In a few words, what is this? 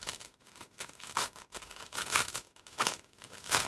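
foil wrapper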